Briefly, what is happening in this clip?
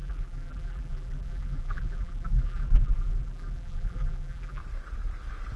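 Inflatable canoe drifting on water, with water lapping and a low rumble throughout.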